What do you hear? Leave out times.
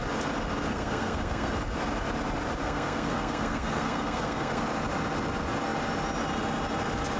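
Volvo L150H wheel loader's six-cylinder diesel engine running steadily while working.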